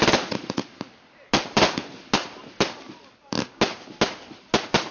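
Haokan Fireworks 'Way of the Dragon' multi-shot fireworks cake firing: sharp bangs of shots and aerial bursts in quick clusters of several a second, separated by short gaps.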